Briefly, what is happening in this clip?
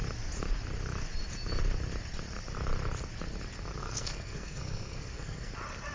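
Orange tabby cat purring steadily while being stroked, with light rustling in the grass.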